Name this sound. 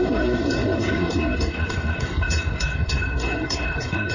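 passenger train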